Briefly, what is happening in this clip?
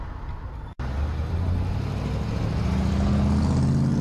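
Cars driving past the camera at close range, their engines pulling away with rising pitch.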